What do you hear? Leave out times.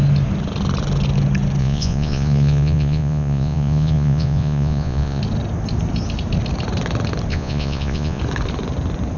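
Cat purring, a low steady hum, while it is stroked on the head and neck.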